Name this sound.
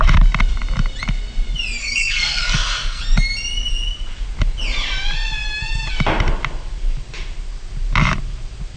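door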